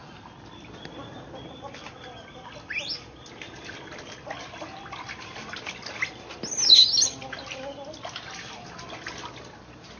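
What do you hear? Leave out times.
Baby monkey squealing in shrill, high-pitched cries while it is being washed.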